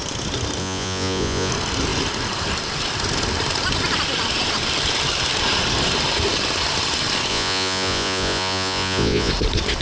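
A 5-inch gauge coal-fired Simplex steam locomotive and its passenger wagon running along miniature track, a steady rushing noise, with a quick run of sharp clacks about eight and a half seconds in.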